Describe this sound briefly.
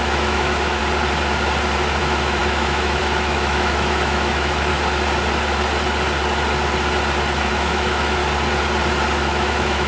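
CNC mill running steadily, its spindle turning a 1 mm ball end mill on a light finishing pass in brass: an even low hum with a faint high whine and hiss.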